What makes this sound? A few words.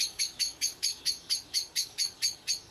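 chirping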